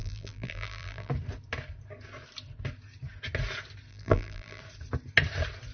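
Raw, spice-coated chicken wings squelching as they are mixed by hand in a plastic bowl. Irregular wet slaps run throughout, with a few sharper knocks about four and five seconds in and again near the end.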